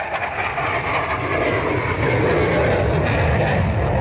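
Fighter jet flying past, its jet engine noise a loud, steady rush that grows a little louder about halfway through.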